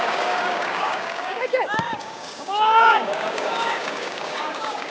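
Crowd noise from a small football crowd, with men shouting from the stands or pitch. The loudest shout comes about two seconds in.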